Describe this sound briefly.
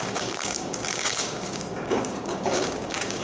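Thin plastic film wrapper crinkling and crackling in irregular bursts as it is peeled by hand off an individually wrapped cheese slice.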